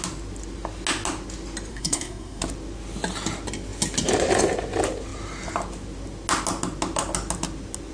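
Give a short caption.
Boiled quail eggs clicking and knocking against a glass jar and against each other as they are put in by hand, in irregular sharp taps, with a few brief duller scuffing sounds between them.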